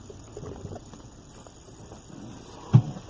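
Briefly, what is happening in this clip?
Light clicks and knocks of small plastic RC car parts and tools being handled on a workbench, scattered through.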